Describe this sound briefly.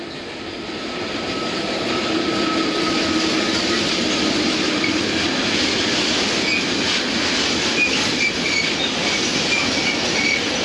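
Freight train of open goods wagons, hauled by a Czech class 182 electric locomotive, rolling past: a loud, steady rolling noise with thin squealing tones from the wheels.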